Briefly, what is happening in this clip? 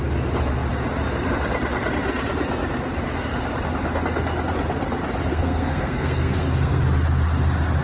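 Amtrak Surfliner passenger train going by.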